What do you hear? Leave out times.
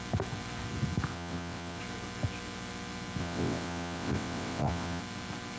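Steady electrical mains hum on the sound system, with scattered thumps and knocks of a hand-held microphone being handled as it is brought to an audience member.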